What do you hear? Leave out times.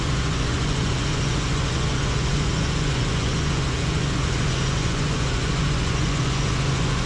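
Helicopter in flight: a steady, loud drone of engine and rotor with a strong low hum.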